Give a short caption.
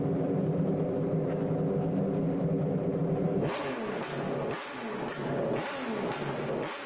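Porsche 911 RSR (991.2) racing car's mid-mounted 4.0-litre flat-six on an open exhaust, very loud.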